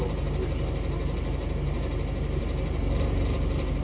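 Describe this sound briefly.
Double-decker bus engine running with a steady low rumble, heard from inside the upper deck while the bus waits in traffic.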